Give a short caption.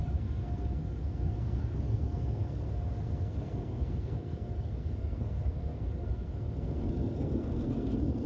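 Automatic tunnel car wash machinery running, heard from inside a pickup truck's closed cab.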